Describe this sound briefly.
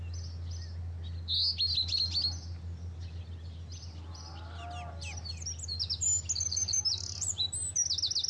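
Songbirds singing.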